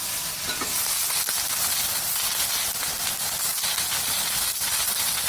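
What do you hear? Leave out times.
Potatoes, sausage and spinach sizzling in a cast-iron skillet on a camp stove.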